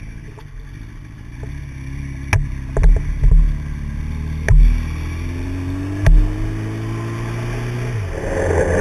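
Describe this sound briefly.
Motorcycle DOHC engine pulling away slowly, its pitch rising gradually.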